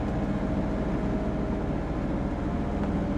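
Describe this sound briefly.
A sailing yacht's inboard diesel engine running steadily while motoring, a constant drone heard from inside the cabin below decks.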